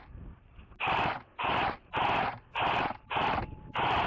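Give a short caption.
Airsoft electric rifle firing in short full-auto bursts.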